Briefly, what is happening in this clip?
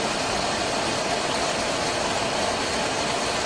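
Steady machine noise of a beverage-can production line: a dense, even mechanical din with no clear rhythm.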